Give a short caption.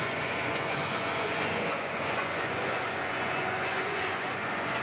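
A 1980 AMADA H-1080 automatic band saw running: a steady, loud mechanical noise with several sustained tones from the drive and blade, and a couple of faint clicks.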